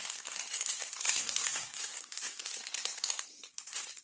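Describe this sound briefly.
A plastic foil Hot Wheels Mystery Models blind bag being handled and squeezed in the hand, crinkling continuously.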